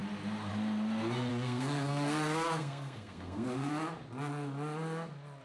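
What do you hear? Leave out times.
Rally car engines revving hard, pitch climbing and falling again and again as the cars accelerate and brake to warm their tyres and brakes.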